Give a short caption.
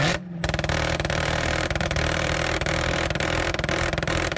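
Dodge Challenger Hellcat's supercharged 6.2-litre Hemi V8, revved with a quick blip.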